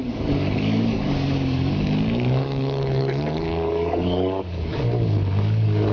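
Pickup truck engine revving hard under load as the truck pushes through a deep mud hole. The pitch swings up and down, climbs over a couple of seconds, drops sharply about four seconds in, then holds a lower steady note.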